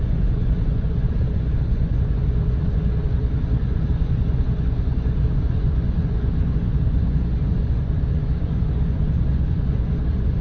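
A 2002 Chevy 1500's V8 idling steadily while misfiring on bank one, in cylinders 1 and 7, the misfire behind its P0300 code and poor running.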